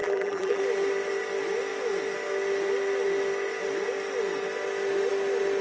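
CNC mill cutting copper off a printed circuit board. The spindle runs at a steady pitch. The stepper motors' whine rises and falls in pitch about once a second as the axes speed up and slow down on each move.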